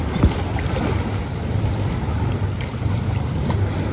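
Wind rumbling on the microphone over small waves lapping around a wading angler's legs, with a short splash about half a second in as the hooked largemouth bass thrashes at the surface.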